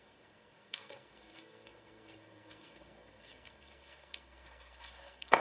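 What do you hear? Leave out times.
Hand saddle-stitching of leather.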